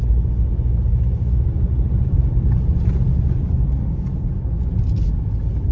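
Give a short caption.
Cabin noise of a Ford Ranger Raptor driving on a rough dirt trail: a steady low rumble of tyres, suspension and engine, with faint clicks now and then.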